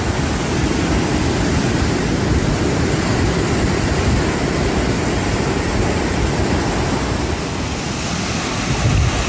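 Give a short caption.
Ocean surf breaking and washing onto a sandy beach.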